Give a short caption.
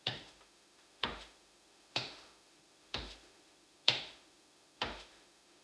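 Footsteps on a hardwood floor during a hamstring-curl step.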